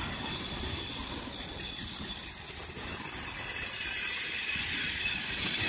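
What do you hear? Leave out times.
Freight train of tank cars rolling past close by, steel wheels running on the rails.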